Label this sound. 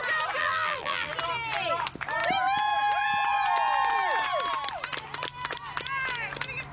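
crowd cheering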